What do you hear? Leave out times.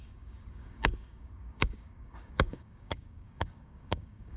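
Sledgehammer blows driving wooden stakes into sandy ground.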